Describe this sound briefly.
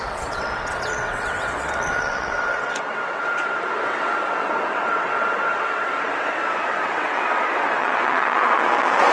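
Boeing 757 jet airliner on final approach with its gear down, its engines giving a steady whine at several pitches that slowly fall over a rushing noise. The sound grows louder as the aircraft nears and passes.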